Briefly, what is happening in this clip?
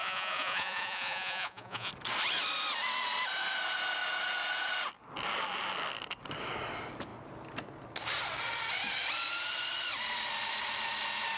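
Makita 18V cordless drill driving 3-inch screws through a strike plate into a door jamb. The motor runs in several long bursts with short pauses between, its whine stepping up and down in pitch as the screws bite.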